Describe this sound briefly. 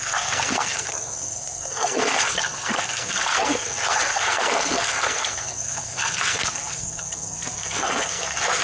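Irregular bouts of splashing and sloshing in shallow water, with a steady high-pitched insect drone throughout.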